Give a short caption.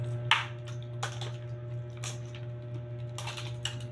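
Crisp cabbage leaves being torn and snapped apart by hand: a handful of irregular sharp crackling snaps.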